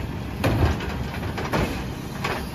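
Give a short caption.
Mack LR side-loading garbage truck running as it moves along the street.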